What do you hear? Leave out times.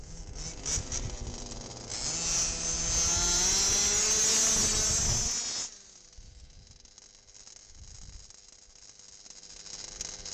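HPI Baja 5T's small two-stroke gas engine running as the RC truck is driven.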